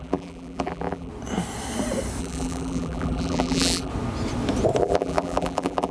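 Hands stretching and pressing clear tint film over a plastic headlight lens: a rubbing, rustling hiss from about a second in to about three and a half seconds in, with small clicks.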